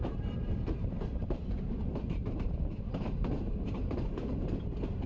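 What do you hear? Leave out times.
Express passenger coach running at speed, heard at an open coach door: a steady rumble with a rapid, irregular clatter of the wheels over the rail joints.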